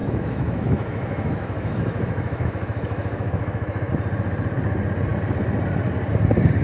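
Motorcycle running at riding speed, engine and road noise steady as it travels.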